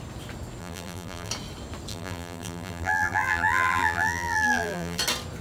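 A rooster crowing once, starting about three seconds in: a long call that falls away in pitch at the end. A sharp click follows just after it.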